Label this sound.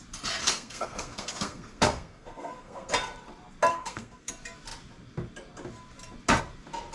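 water tap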